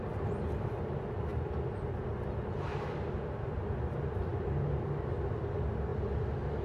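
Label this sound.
rumble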